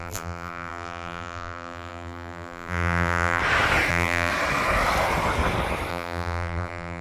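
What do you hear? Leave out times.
Vehicles passing on a highway.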